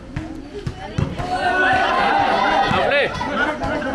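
Volleyball players and onlookers shouting and calling out during a rally, the voices swelling in the middle. Sharp thuds of the ball being struck come about a second in and again near three seconds.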